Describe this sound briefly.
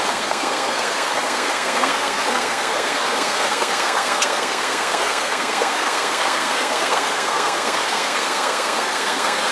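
A stream running over stones: a steady, even rush of water with no let-up.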